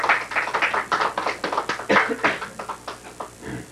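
A small group of people clapping their hands, the claps thinning out and stopping near the end.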